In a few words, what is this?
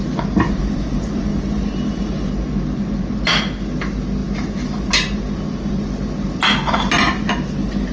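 spoon and pan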